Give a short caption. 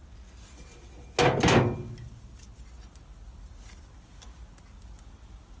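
Pressed-steel valve cover of a Citroën 2CV engine being handled and set down on a workbench: a few light knocks.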